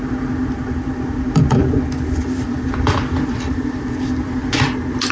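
A few light knocks and clicks as a small robot drive assembly, two motors in 3D-printed mounts on an aluminium base plate, is handled and set down on a wooden desk. The loudest knock comes about one and a half seconds in, with a brief rustle after it. A faint steady hum runs underneath.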